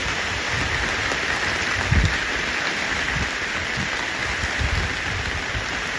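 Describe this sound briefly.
Steady rain falling on wet pavement and puddles, an even hiss throughout, with a few brief low thumps.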